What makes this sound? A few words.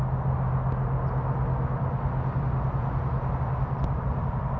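engine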